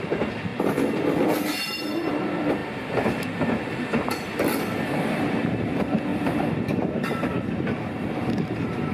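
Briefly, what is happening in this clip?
SNCF CC 6500 electric locomotive running light past at low speed: a steady rumble of wheels on rail with repeated clicks over rail joints and points.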